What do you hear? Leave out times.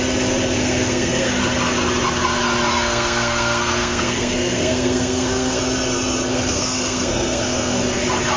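Fishing boat's engine and hydraulic machinery running with a steady drone and a constant hum, heard from inside the wheelhouse while gear is hauled.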